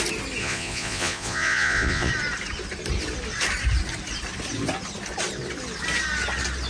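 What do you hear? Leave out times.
Chickens clucking and calling, with wing flapping and scattered clicks and knocks.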